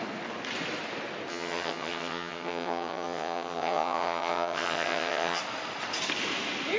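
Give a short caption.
Inline hockey in play on a wooden gym floor: repeated sharp knocks of sticks striking the puck and floor, and thuds against the boards.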